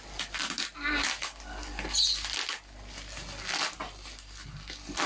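Scissors snipping through clear plastic parcel wrap, with crinkling of the plastic: a string of irregular sharp clicks and crackles.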